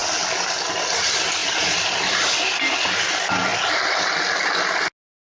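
Chopped vegetables and tomato purée sizzling and frying in an enamelled cast-iron casserole while being stirred with a wooden spoon, a steady hiss with a couple of light knocks of the spoon against the pot about two and a half seconds in. The sound cuts out completely for about half a second near the end.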